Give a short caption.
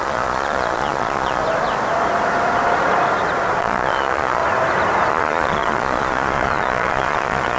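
Boeing 777-200 airliner's jet engines on final approach: a steady rushing noise with a faint whine, slowly growing louder as the aircraft nears.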